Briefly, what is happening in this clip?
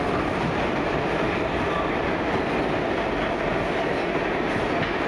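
R142 subway train running through a tunnel, a steady loud rumble and rattle of wheels on the rails, heard from inside the train.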